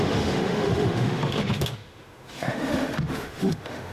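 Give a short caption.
Heavy-duty telescopic drawer slides running as a large wooden kitchen slide-out is pushed in, a rough rumbling slide with several knocks and clunks.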